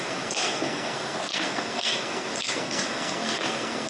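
A person chewing a mouthful of rice and dal with the mouth close to the microphone, with wet smacks about twice a second.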